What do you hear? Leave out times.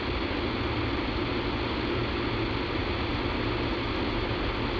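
Steady, unchanging hiss and low hum of line noise on a poor-quality phone conference-call recording.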